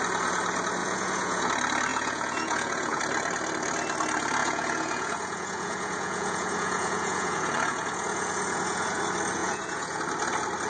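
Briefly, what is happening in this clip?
Caterpillar 933 crawler loader's diesel engine running steadily while the machine is driven with its bucket raised.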